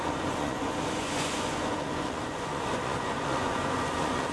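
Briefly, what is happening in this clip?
Wind buffeting the microphone over sea noise.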